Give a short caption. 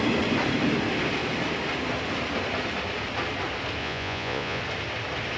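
Electric multiple unit of Okayama depot's set A14 pulling out and moving away.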